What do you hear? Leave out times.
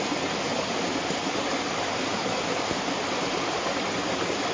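Running water rushing steadily over rocks, an even noise without a break.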